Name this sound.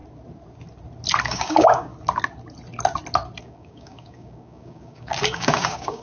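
tamarind pulp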